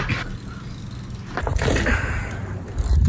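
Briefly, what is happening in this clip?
BMX bike ridden on an asphalt driveway.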